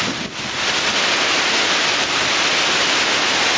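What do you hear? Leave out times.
Rain falling steadily in wind: a loud, even hiss, with wind buffeting the microphone.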